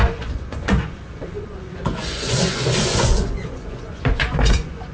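Kitchen tap running briefly, an even hiss of water lasting about a second and a half, starting about two seconds in. Sharp knocks and clinks of utensils on the counter come just before it and again a second or so after it stops.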